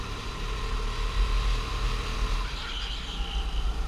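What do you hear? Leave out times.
Go-kart engine running hard, its pitch rising and falling as the kart accelerates out of corners and lifts off into them, over a heavy low rumble.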